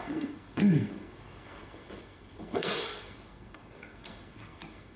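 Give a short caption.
Pay phone handset being lifted off its metal hook.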